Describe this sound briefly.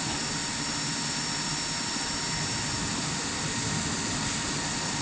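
Skånetrafiken Pågatåg electric train standing at an underground platform, its ventilation and onboard equipment giving a steady whooshing hum with a faint constant high tone, echoing in the station.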